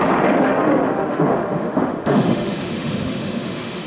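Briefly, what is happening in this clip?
Thunderstorm.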